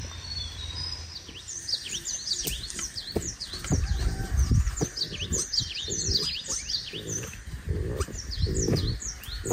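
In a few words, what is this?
bird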